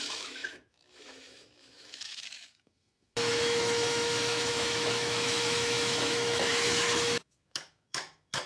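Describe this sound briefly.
Hammer drill with a masonry bit boring through a pressure-treated bottom plate into a concrete floor for anchor bolts, in two runs with a steady whine.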